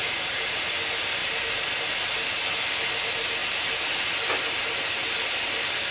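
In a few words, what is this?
steam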